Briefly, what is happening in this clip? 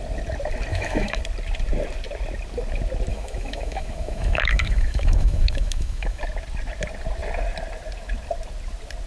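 Underwater sound picked up by a submerged camera during snorkeling.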